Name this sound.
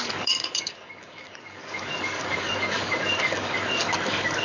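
steel plate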